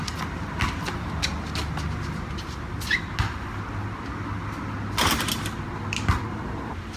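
A basketball bouncing on concrete and a shot striking the hoop: several separate sharp thuds, the loudest cluster about four and a half seconds in, when the ball reaches the rim and backboard.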